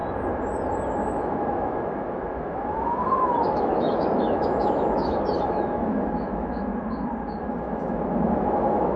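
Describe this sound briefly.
Outdoor ambience: small birds chirping in short high bursts, and a distant siren whose wail rises and falls in pitch several times, over a background rush that swells and fades.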